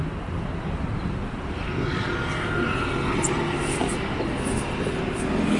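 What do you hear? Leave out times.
City street ambience.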